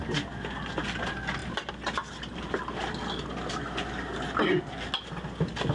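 Spoons and ladles clinking against steel pots, plates and bowls as food is served and eaten, in many short, irregular clinks.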